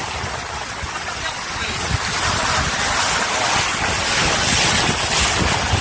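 Sea water rushing and splashing along the hull of a sailing yacht under way, with wind buffeting the microphone; it grows a little louder about two seconds in.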